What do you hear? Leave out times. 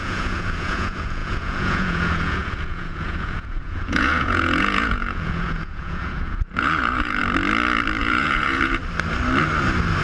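Motocross dirt bike engine revving up and down over and over as the rider works the throttle and gears, with a steady rush of wind noise over it.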